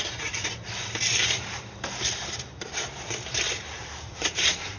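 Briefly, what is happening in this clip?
Perforated metal pizza peels scraping and clattering on the wood-fired oven's floor as the pizza is turned, in many short strokes.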